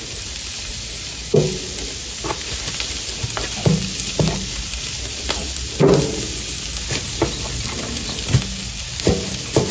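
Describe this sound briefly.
Raw chicken drumsticks being laid one by one on a hot charcoal grill grate: a series of short knocks as pieces go down and are set against the metal.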